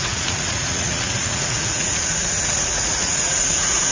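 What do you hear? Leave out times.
00 gauge model goods train running along the track: a faint, steady hiss over a low rumble, growing a little brighter as the vans pass close by.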